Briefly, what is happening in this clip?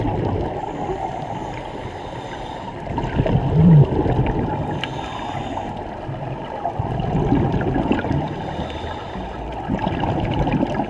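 Scuba regulator breathing underwater.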